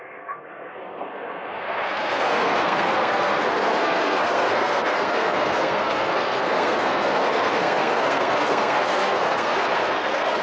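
Sea surf rushing: a steady wash of noise that swells up about one and a half seconds in, holds, then slowly eases near the end.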